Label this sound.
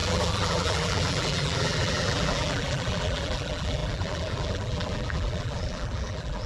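motorcycle engine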